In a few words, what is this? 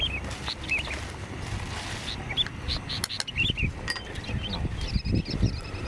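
bird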